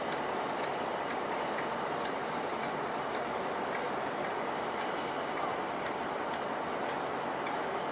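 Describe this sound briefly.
Diesel locomotive Class 52 D1009 'Western Invader' rolling slowly past under tow.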